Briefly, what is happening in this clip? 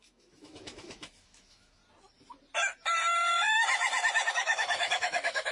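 Rooster crowing.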